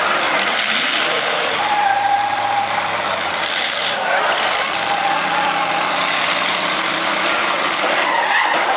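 Demolition derby cars' engines revving hard, with tyres spinning and skidding on the wet arena floor.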